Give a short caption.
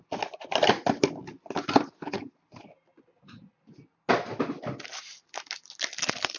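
A cardboard box of Panini Absolute football cards being opened and its plastic-wrapped packs torn open by hand: irregular crackling, tearing and crinkling.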